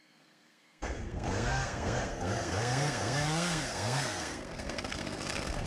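Stihl chainsaw comes in loud about a second in and is revved up and down about once a second, then runs at a steadier, rougher pitch near the end as the bar cuts into a locust limb.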